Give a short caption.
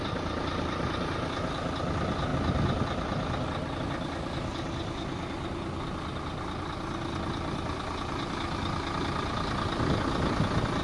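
Mercedes-Benz Actros 1841's V6 diesel engine idling steadily.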